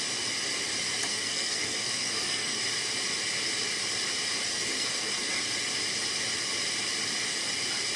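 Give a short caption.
Steady low hiss of room tone, with no distinct filing strokes and two faint ticks.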